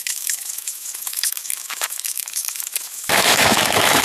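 Plastic packing strap and cardboard being handled, with quick crinkles and sharp crackles. About three seconds in, a louder, fuller rustling of cardboard and plastic wrapping sets in as the box is opened and the bagged contents are handled.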